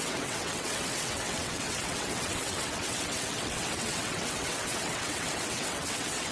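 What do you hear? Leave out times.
Heavy hail pelting down on the ground and hard surfaces: a loud, steady hiss with many small clicks of single stones through it.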